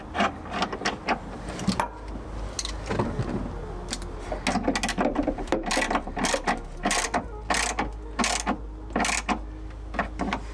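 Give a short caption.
Hand socket ratchet clicking in rapid runs with short pauses as nuts on the battery braces are wound down.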